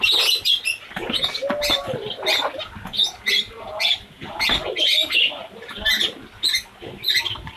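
Bengalese finches chirping: many short, high squeaky calls in quick, irregular succession, with a few sharp clicks among them.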